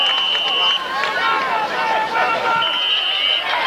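Football crowd voices shouting and cheering together, with two steady high tones of about a second each, one at the start and one about three seconds in.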